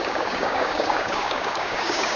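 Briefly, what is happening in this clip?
Running water.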